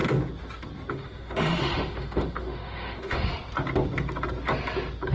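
Scattered clicks, taps and knocks of a wooden-stocked rifle and small items being handled inside a steel security cabinet, with a louder thump about five seconds in.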